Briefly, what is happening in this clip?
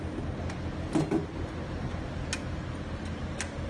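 Scattered clicks and knocks from an LED display cabinet's back cover and latches being handled and closed by hand.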